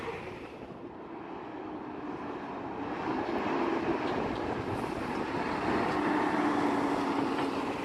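Garbage truck driving past: steady engine drone and tyre noise from a 2016 Peterbilt 320 Dadee Scorpion side-loader, getting louder as it comes up and passes close.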